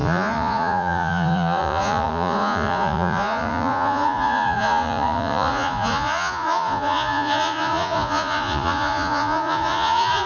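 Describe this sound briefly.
Small Smart car doing donuts: its engine revs up and down again and again while the rear tyres squeal steadily against the tarmac.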